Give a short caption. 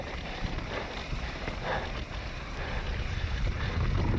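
Mountain bike descending a dry, dusty dirt trail at speed: wind buffeting the helmet or handlebar camera's microphone, tyres running over loose dirt and stones, and the bike clattering with irregular knocks over the bumps.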